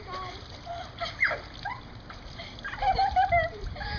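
Swimming-pool water splashing around girls standing in it, with their high voices breaking out in short rising cries and squeals.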